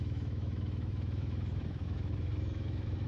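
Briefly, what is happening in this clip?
Auto-rickshaw engine running steadily at cruising speed, heard from inside the passenger cab.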